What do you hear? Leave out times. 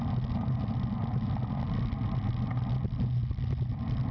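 Wind rushing over the microphone of a GoPro on a road racing bicycle riding at race speed in a bunch: a loud, steady low rumble.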